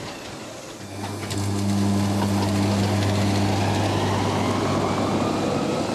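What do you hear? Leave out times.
Electric rack-railway train of the Tramway du Mont Blanc passing close by and pulling away.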